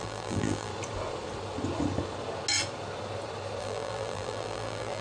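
Kitchenware handled at a stovetop steamer: a couple of soft knocks, then one sharp metallic clink near the middle, over a faint steady hum.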